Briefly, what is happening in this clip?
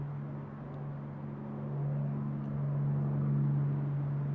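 Rockwell Commander 114B light aircraft flying overhead, its six-cylinder Lycoming piston engine and propeller giving a steady low drone.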